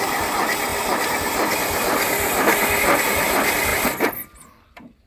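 Starter motor cranking a Land Rover 2.25 litre four-cylinder petrol engine, which does not fire because its ignition is disabled, with an even pulse from the compression strokes. A compression gauge is fitted to cylinder two for a compression test. The cranking stops suddenly about four seconds in.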